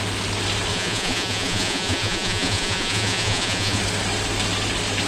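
Eggplant slices sizzling in oil in an iron karahi: a steady, even hiss, with a low steady hum underneath.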